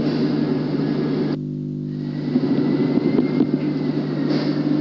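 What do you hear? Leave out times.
Steady rumble of car engines on an old cine-film soundtrack with a constant hum underneath.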